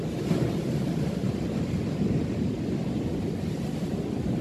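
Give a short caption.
Rough ocean surf washing and breaking steadily, with wind buffeting the microphone.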